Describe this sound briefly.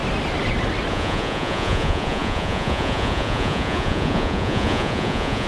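Ocean surf breaking with wind blowing across the microphone: a steady rushing noise.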